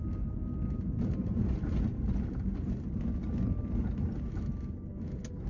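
Car driving slowly over a rough road, heard from inside the cabin: a steady low rumble of engine and road noise.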